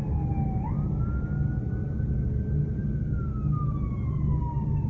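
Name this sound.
siren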